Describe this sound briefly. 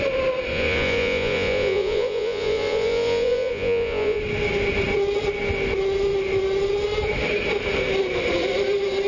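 Electric go-kart motor whine heard from the driver's seat: a steady hum while the kart waits.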